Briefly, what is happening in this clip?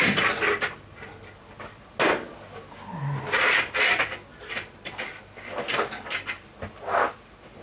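A floor squeegee wrapped in a cloth being worked over a floor, making a string of irregular knocks and scrapes.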